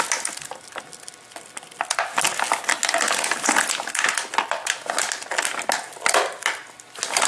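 Plastic anti-static bag crinkling and crackling as hands work at it to get it open; sparse crackles at first, then a dense run of crinkling from about one and a half seconds in.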